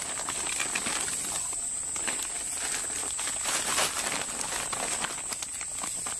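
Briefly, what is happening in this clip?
Irregular rustling and crackling of a woven plastic sack and scuffing hands as a large fish is handled out of a hoop net, over a steady high-pitched chirring of night insects.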